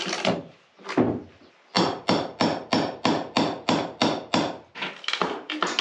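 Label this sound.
hammer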